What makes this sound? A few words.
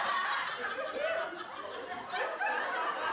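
laughter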